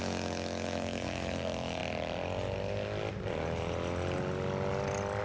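Classic racing sidecar motorcycle's engine accelerating hard away from a standing start. It holds a high, steady note, breaks off briefly about three seconds in as it shifts gear, then climbs in pitch again.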